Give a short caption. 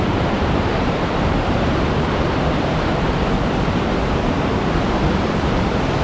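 Whitewater rapids of a mountain river rushing steadily.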